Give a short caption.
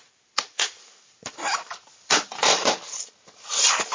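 Plastic DVD cases being handled.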